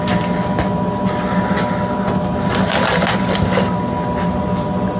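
Light clicks and rustles of a plastic model car body and its cardboard box insert being handled, with a short cluster of sharper clicks about three seconds in, over a steady background hum.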